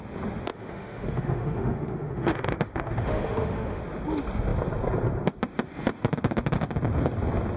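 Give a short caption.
Fireworks display: many sharp bangs and crackles from bursting shells over a continuous low rumble.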